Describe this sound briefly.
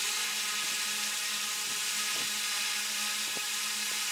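Steady mechanical whir and hiss with a constant low hum, from a small electric motor. It is broken by a few light clicks and knocks.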